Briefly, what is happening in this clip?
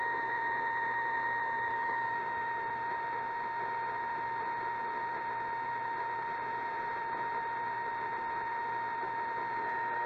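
Vintage Cariole six-band transistor radio's speaker giving a steady, unwavering whistle tone over a hiss of static, picked up while tuned across the air and weather bands.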